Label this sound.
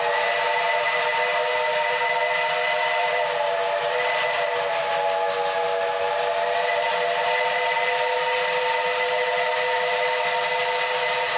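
steam locomotive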